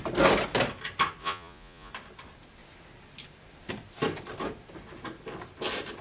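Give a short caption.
Irregular clicks, knocks and rustles of plastic trim, switchgear and wiring from a 1980 Opel Kadett D's dashboard being handled and pulled apart by hand.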